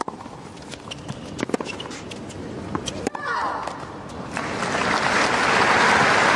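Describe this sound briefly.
Tennis rally.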